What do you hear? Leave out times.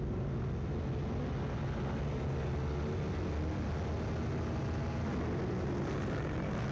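Several motocross bikes idling together at a supercross starting gate, loud and close to the camera, with repeated throttle blips.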